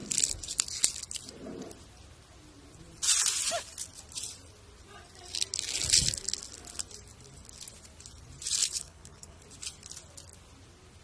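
Leaves being crushed and torn by hand, in several short crunching, crackling bursts with pauses between them.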